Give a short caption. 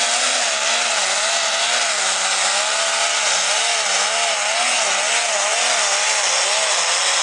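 Light super stock pulling tractor's turbocharged diesel engine running flat out, dragging the weight-transfer sled. Its pitch wavers up and down through the pull.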